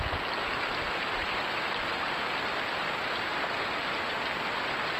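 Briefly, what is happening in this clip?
Steady light rain pattering with scattered faint drop ticks, heard through a trail camera's small microphone.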